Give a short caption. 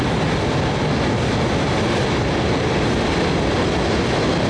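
Freight train of boxcars, tank cars and covered hoppers rolling steadily across a steel trestle: a continuous, even noise of wheels on rail.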